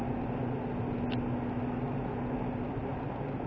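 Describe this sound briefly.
Inside the cabin of a Suzuki Wagon R (MH23S) kei car on the move: a steady hum from its 660 cc three-cylinder engine with tyre and road noise, and a few faint clicks.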